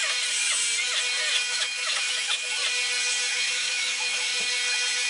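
Small handheld rotary tool running with a steady high whine as it grinds the end of a poplar handle blank to round it off. There is a single dull knock about three-quarters of the way through.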